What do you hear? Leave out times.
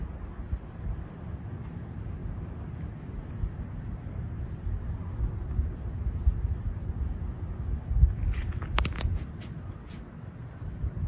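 Crickets trilling steadily, one continuous high-pitched trill, over a low rumble of wind on the microphone.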